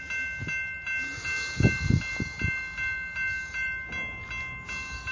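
Railroad grade-crossing warning bell ringing steadily, about three strokes a second, while the crossing gates are down. A few low thumps come about two seconds in.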